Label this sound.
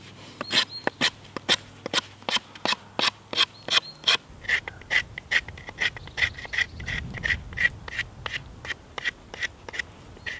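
knife scraping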